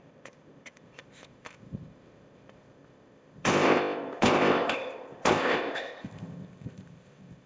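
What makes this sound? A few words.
shotgun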